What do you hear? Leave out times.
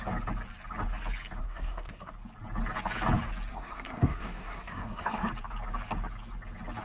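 Choppy lake water slapping and splashing against a kayak's hull in uneven surges, with a steady low wind rumble on the microphone.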